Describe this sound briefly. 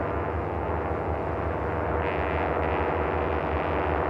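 Steady rush of wind and road rumble on a handlebar-mounted camera as a road bicycle rides along an asphalt road, muffled and dull with little treble.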